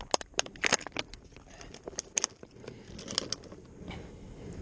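A quick, irregular run of sharp clicks and crackles from gear being handled, then rustling as hands dig through a fabric bag.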